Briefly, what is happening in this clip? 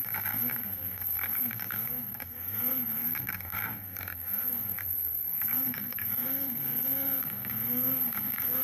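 Ski-doo Freeride 850 snowmobile's two-stroke twin engine revving up and down again and again as the throttle is worked through deep powder.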